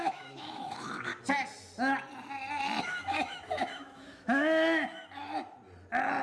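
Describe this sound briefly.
A man belching loudly over and over, a string of long voiced belches and groans that rise and fall in pitch.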